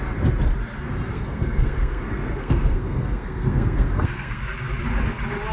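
Steady low rumble of engine and tyre noise heard inside a moving car's cabin.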